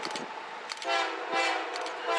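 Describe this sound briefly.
Double-stack container train passing close, with steady wheel and rail noise and clacking over rail joints. After a cut, a freight train led by a GE ES44AH diesel approaches, its rumble building.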